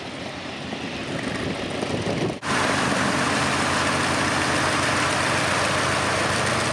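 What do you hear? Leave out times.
A Super Corsair's large radial aircraft engine.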